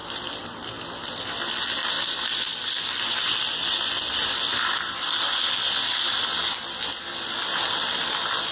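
Stuffed okra frying in oil in a pan, sizzling as a steady hiss that grows louder in the middle and eases off toward the end.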